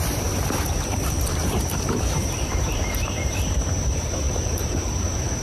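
A steady high-pitched insect trill, over a low rumble and scattered ticks and rustles from walking.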